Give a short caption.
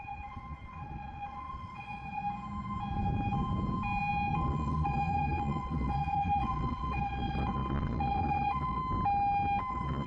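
Fire engine's two-tone siren sounding continuously, alternating between a high and a low note.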